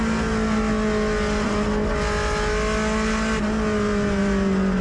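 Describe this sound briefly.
Mazda MX-5 Cup race car's four-cylinder engine heard from inside the cockpit over road and tyre noise.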